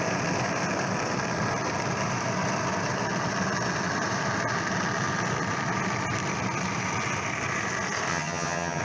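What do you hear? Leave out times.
Steel ball-bearing wheels of a wooden rolimã cart rolling down an asphalt street.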